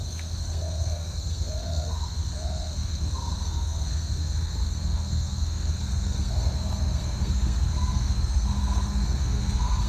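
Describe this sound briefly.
Steady, high-pitched chorus of insects droning without a break, with bouts of short, repeated low calls from an animal rising and falling through it.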